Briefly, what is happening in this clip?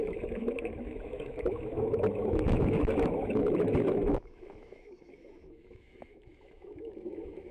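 Underwater sound of a scuba diver's exhaled air bubbling out of the regulator in long bursts, with scattered clicks and knocks between them.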